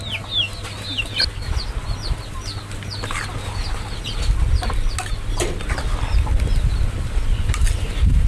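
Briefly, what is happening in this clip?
Chickens clucking.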